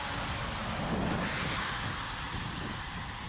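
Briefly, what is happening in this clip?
Wind rumbling on the microphone over the noise of traffic on a wet road.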